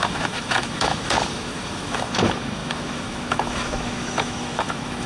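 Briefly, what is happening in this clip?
A cordless power driver runs briefly to back out T30 Torx screws from a car radiator fan shroud.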